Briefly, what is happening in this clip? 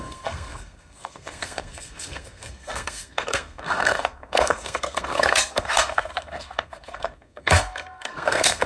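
Plastic toy dart blaster being handled, pumped and loaded: bunches of plastic clicks and clacks with a few sharp snaps, in irregular spells with quieter gaps between.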